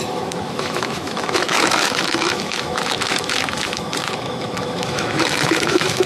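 Crinkling and rustling of a bag being handled, loudest in two bursts, about one and a half seconds in and again about five and a half seconds in.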